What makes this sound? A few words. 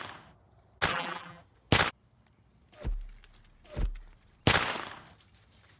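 gunshots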